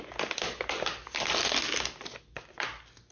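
Bark Thins plastic snack bag crinkling and rustling in irregular bursts as it is handled, loudest about one and a half seconds in and dying down near the end.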